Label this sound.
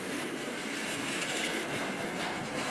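freight train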